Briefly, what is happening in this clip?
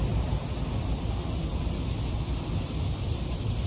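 Insects chirring steadily and high-pitched in a pulsing chorus over a low, even hiss of background noise.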